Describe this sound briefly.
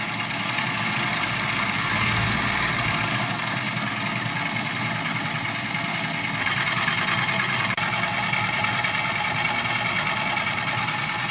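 Four quick clicks.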